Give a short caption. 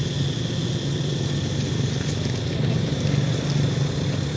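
Steady high-pitched insect drone, like crickets, over a low steady hum, with a few faint ticks.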